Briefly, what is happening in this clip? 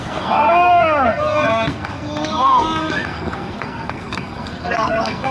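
Spectators shouting on and off.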